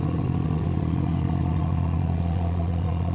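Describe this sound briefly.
Toyota Supra MK5 with a newly fitted aftermarket exhaust idling steadily in a basement garage, which makes it sound louder.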